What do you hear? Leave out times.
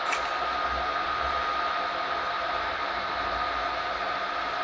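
Vertical milling machine running steadily, a constant motor hum with a thin high whine.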